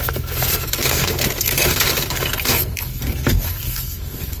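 Paper fast-food wrapping rustling and crinkling as it is handled, in irregular bursts that thin out after about three seconds, over a low steady hum.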